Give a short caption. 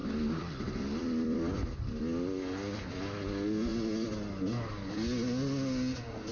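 Yamaha YZ250 single-cylinder two-stroke dirt bike engine being ridden hard, its pitch rising and falling over and over as the throttle is opened and closed through the trail's turns and shifts.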